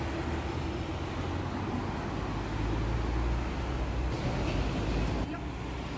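Road traffic on a busy multi-lane road, a steady noise of cars and buses passing. A deep engine rumble swells in the middle, then the level drops suddenly near the end.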